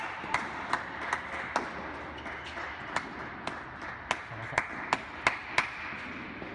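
Tennis balls bouncing on the hard indoor court and off rackets in a large hall: a run of sharp knocks, about two or three a second, loudest a little past the middle, stopping about five and a half seconds in.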